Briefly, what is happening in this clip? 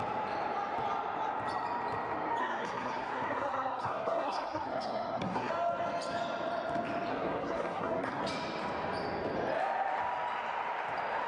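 Basketball game on a hardwood court: the ball bouncing repeatedly as players dribble, over continuous indistinct shouting and talk from players and spectators. Everything echoes in a large gym.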